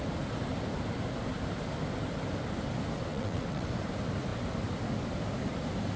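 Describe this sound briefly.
Steady rushing of a rocky mountain river flowing over stones.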